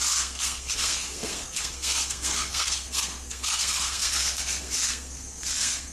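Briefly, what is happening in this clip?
Irregular rustling of a cloth hammock and clothing as a person shifts in it, in short bursts over the first two-thirds, over steady chirping of crickets.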